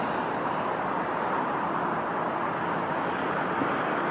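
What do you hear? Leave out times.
Steady rushing noise of a jet airliner's engines, growing slowly louder as the aircraft approaches, mixed with road traffic.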